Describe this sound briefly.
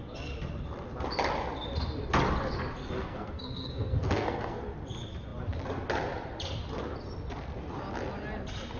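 A squash rally.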